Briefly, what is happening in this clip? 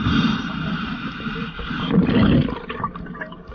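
Scuba diver breathing underwater through a regulator.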